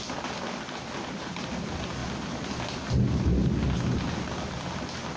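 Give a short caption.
Heavy rain falling steadily.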